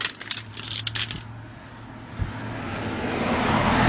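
Small metal tools and sockets clinking and clicking as they are handled on gravel, a quick cluster of clicks in the first second and a half. Then a rustle of movement that grows louder toward the end, over a steady low hum.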